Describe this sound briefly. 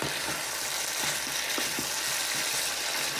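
Broccoli, cauliflower and beef sizzling steadily in a hot wok while being stirred.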